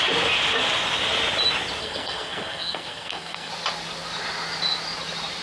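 Outdoor wetland ambience: a steady hiss with a few faint, short, high chirps of distant birds, scattered clicks with a sharp one about three seconds in, and a low steady hum from about halfway on.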